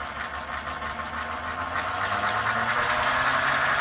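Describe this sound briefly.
A 3D-printed turbocharger model's impeller, driven by an electric motor through printed plastic gears, spinning up as the power is raised to about half.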